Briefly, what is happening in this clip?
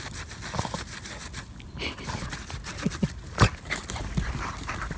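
Irregular footfalls and scuffing on a dry dirt path as a Chinese crested dog runs and scrabbles about, with the dog panting.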